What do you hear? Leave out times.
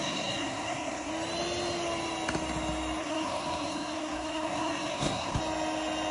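Electric mixer motor running at a steady speed with a constant whine while its beaters whip a thick pale cream. A few faint clicks.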